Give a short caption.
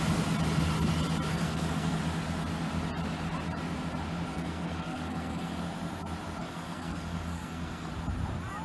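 Chiltern Railways diesel multiple unit moving away along the line, its diesel engine drone and rail noise fading steadily.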